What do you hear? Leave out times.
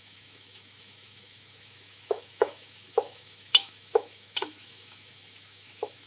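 Chicken pieces frying in curry powder, onion and garlic as they brown, with a faint steady sizzle.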